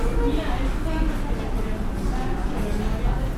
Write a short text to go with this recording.
Walking inside Liverpool. I made this recording on june 15th, 2022, at 2:38 p.m. I used a Tascam DR-05X with its built-in microphones. Original Recording: Type: Stereo, Esta grabación la hice el 15 de junio 2022 a las 14:38 horas. Usé un Tascam DR-05X con sus micrófonos incorporados.